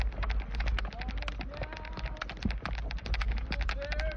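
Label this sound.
horse hooves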